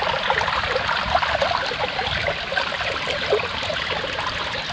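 Small shallow creek babbling over rocks, a steady trickling gurgle.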